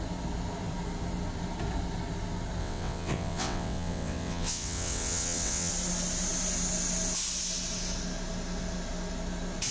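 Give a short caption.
Flush cycle of an LIRR M7 railcar's stainless-steel toilet. Several bursts of hissing spray.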